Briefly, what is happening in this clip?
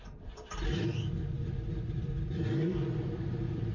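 1969 Chevrolet Nova SS's 350 small-block V8 revving and accelerating away, its pitch climbing and falling again and again through the gears.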